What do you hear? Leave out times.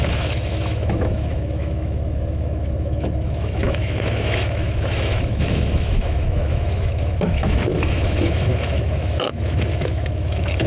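Steady low engine hum, with intermittent rustling of plastic, clatter and sharp knocks as a recycling bin's plastic lid is lifted and bags and scrap inside are handled.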